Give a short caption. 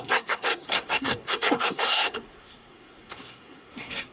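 Hand screwdriver driving a screw through a cast-iron wok handle bracket into a turned padauk wood handle.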